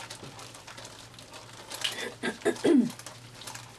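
A paint-covered canvas whirling on a turntable, with faint ticks and patter of flung paint. About two and a half seconds in comes a short wordless voice sound that falls in pitch.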